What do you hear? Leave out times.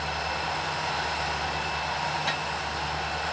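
Southern Pacific diesel-electric locomotive running close by.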